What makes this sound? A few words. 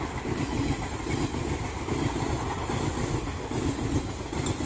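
train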